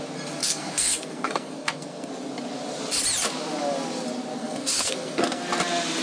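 Electric hand drill driving a bit through a thin steel plate into a wooden plank, in short bursts with sharp high metallic squeals about four times. Its motor winds down in pitch after the burst around three seconds in, over a steady low machine hum.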